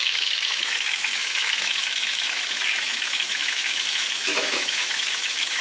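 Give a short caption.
Unfloured, seasoned chicken wings frying in hot oil in a pan.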